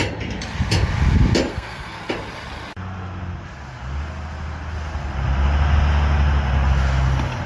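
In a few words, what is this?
hammer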